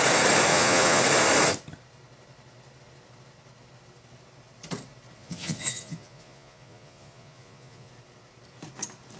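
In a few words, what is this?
butane torch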